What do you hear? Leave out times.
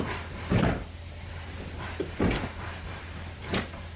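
Deliberately noisy packing: clothes and hangers grabbed and slammed down into a bag on a bed, giving a string of sharp knocks and thumps at irregular intervals.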